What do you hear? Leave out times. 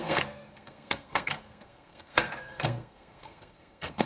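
Galvanized sheet-metal damper wall being set onto the frame, knocking and clattering with a metallic ring as it is pushed into the profiles.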